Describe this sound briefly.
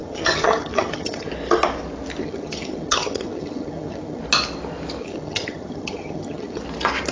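Cutlery clinking and tapping against bowls and plates while eating.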